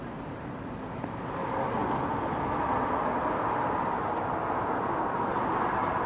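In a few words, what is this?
road traffic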